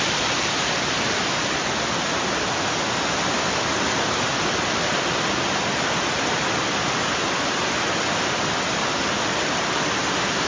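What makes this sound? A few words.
ocean surf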